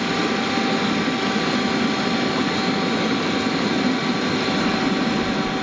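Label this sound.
shop vac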